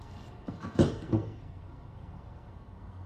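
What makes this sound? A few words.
wood knock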